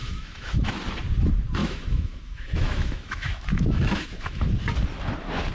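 Footsteps on bare dirt: irregular soft thuds about once a second, with a low rumble under them.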